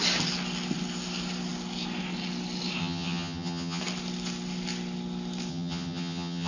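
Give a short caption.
Thin automotive masking plastic rustling and crinkling faintly as it is cut with a razor blade along masking tape and pulled back from a car window.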